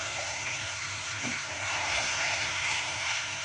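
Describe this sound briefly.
Onion, ginger and garlic paste with a little water sizzling in an aluminium pan, a steady hiss, while a wooden spatula stirs it with a few light scrapes.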